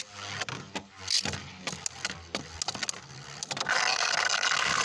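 Two spinning Beyblade Burst tops clashing in a plastic stadium, heard as a run of sharp clicks and knocks. About four seconds in this gives way to a loud, steady scraping whir as a top grinds against the stadium wall.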